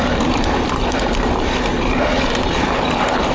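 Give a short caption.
A mountain bike riding over a dirt trail: tyres crunching and rolling on dirt and gravel, the bike clicking and rattling over bumps, under a steady rush of wind on the microphone.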